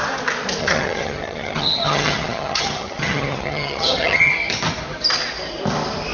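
Indoor volleyball game: repeated sharp thumps of the ball and play on the court, mixed with players' voices calling, echoing in a large sports hall.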